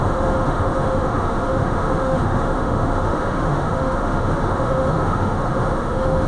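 Car engine idling steadily, a continuous hum with one steady tone running through it.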